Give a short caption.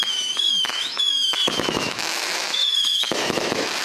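'Samurai' consumer firework cake firing shot after shot in quick succession, with short falling whistles again and again over the bangs.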